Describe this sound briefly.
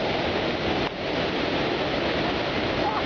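Large waterfall in monsoon flood, a huge volume of water plunging into a gorge: a loud, steady, dense rush with no breaks.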